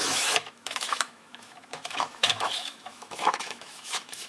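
Paper trimmer's sliding blade drawn through a sheet of cardstock in one quick stroke just after the start, followed by shorter rustles and scrapes as the cut card is picked up and handled.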